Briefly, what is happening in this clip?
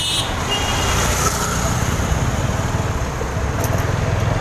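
Busy city street traffic heard from a moving vehicle.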